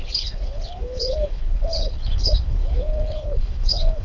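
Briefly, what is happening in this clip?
Birds chirping, many short high calls overlapping.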